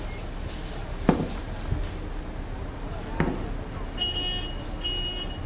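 Two sharp knocks or footfalls about two seconds apart, then near the end two short bursts of a high electric ring.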